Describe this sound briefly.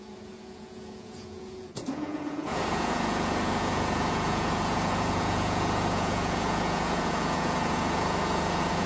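Richpeace four-head CNC pattern sewing machine stitching fiber-filled jacket panels.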